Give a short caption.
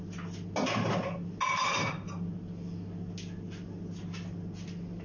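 Dishes clattering in a kitchen.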